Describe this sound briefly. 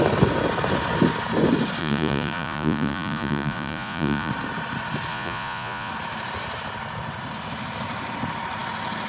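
Steady hum of a far-off motor vehicle engine.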